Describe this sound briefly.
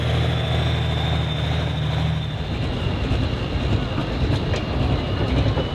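Super Farm pulling tractor's diesel engine running hard, a deep steady drone with a thin high whine that slowly dips and rises again.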